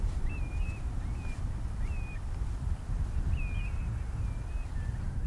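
Wind buffeting the microphone, with a bird repeating short whistled chirps about once a second above it. The wind noise drops away suddenly near the end.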